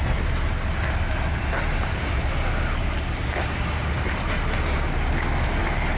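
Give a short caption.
Steady low rumble of idling vehicles and street traffic.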